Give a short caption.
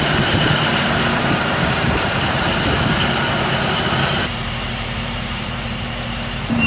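Heavy-haul transporter carrying a mining shovel, its engine running steadily.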